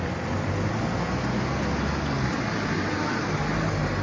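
Steady outdoor street noise with a faint low engine hum.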